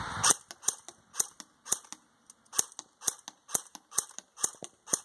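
AK-47-style airsoft electric gun (AEG) firing single shots on semi-auto, a sharp snap about twice a second, starting about half a second in.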